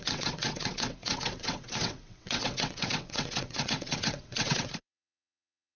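Typewriter keys struck in a rapid clattering run, with a short pause about halfway. The typing stops abruptly about four and a half seconds in.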